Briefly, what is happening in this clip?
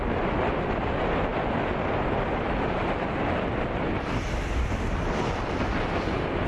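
Steady wind and road noise from a vehicle driving at speed, with wind rushing over the microphone.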